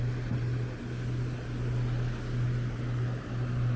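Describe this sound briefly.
Water noise around a moving kayak.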